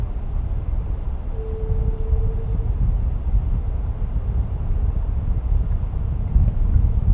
Three Pines Rd., Bear Lake, MI, USA - November Breeze and Ducks
Breezy evening, just as wind is starting to kick up for the night. Geese very high overhead, and ducks some distance out from the north shore. As heard from the top of steps leading down to water's edge. Stereo mic (Audio-Technica, AT-822), recorded via Sony MD (MZ-NF810).
November 2015